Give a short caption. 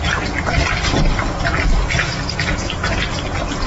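Gloved hands squishing chicken pieces through a wet egg-and-cornstarch marinade in a glass bowl.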